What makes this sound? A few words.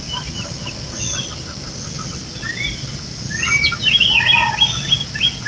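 bird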